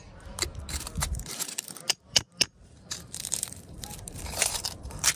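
Metal digging tool scraping and prying through gritty, crumbly soil: a run of sharp irregular clicks and scratchy scrapes as grains and clumps break loose.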